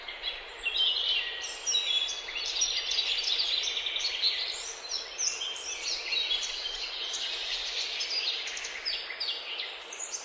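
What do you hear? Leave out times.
Many songbirds singing and chirping at once: a dense chorus of short, high notes and trills.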